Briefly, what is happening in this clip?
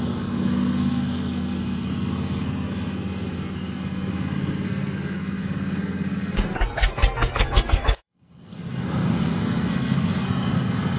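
A vehicle engine running steadily.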